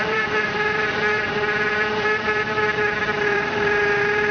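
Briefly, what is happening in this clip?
Onboard sound of a model aircraft's motor and propeller.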